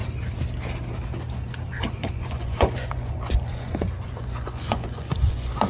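A car's plastic interior trim panel being handled and worked loose: scattered light clicks and rubbing, with one sharp click about two and a half seconds in.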